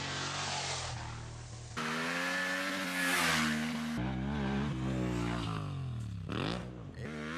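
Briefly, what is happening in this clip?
Yamaha Ténéré 700's 689 cc parallel-twin engine revving hard off-road, its pitch repeatedly rising and falling with throttle and gear changes over several passes, the sound breaking off abruptly between shots.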